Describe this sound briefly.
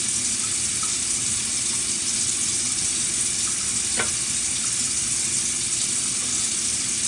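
Air fryer running with bacon cooking inside: a steady fan whir and hiss over a low hum.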